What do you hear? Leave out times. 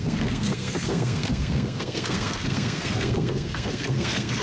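Strong wind buffeting the microphone over water rushing and splashing around a Kahele OC1 outrigger canoe, with irregular sharp splashes from paddle strokes and spray off the outrigger float.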